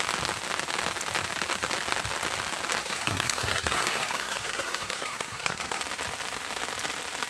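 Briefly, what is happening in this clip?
Steady rain falling, a dense patter of drops.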